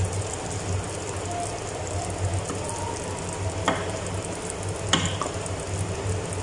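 Beef broth simmering in an aluminium stockpot while a wooden spatula stirs it. The spatula knocks lightly against the pot twice, about three and a half and four and a half seconds in.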